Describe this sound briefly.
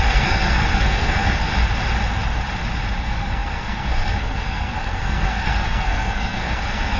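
Wind buffeting a motorcycle-mounted camera at road speed, with the bike's engine running steadily underneath.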